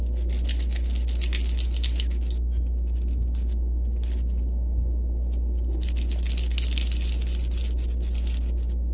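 Hands rolling a soft cream cheese mixture with chopped cranberries and nuts into small balls, giving soft squishing and rustling handling noise in several stretches, over a steady low hum.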